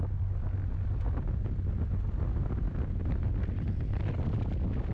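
Small single-engine plane's engine running with a steady low drone, while wind buffets the microphone in gusty flutters.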